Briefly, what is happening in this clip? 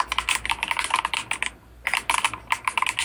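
Fast, continuous typing on a DrunkDeer G75 rapid-trigger keyboard with magnetic linear switches: a dense stream of quick key clacks, broken by a few short pauses.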